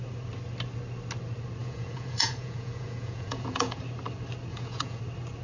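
Handling noise of a phone camera: scattered faint clicks and taps, the loudest a single sharp click about two and a half seconds in and a smaller one a second later, over a low steady hum.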